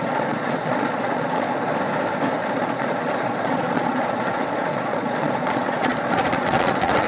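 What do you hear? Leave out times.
Vertical milling machine switched on.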